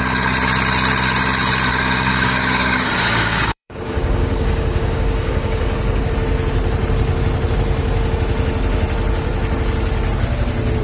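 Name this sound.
tractor engine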